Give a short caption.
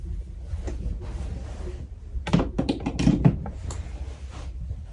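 Scattered light clicks and knocks of objects being handled.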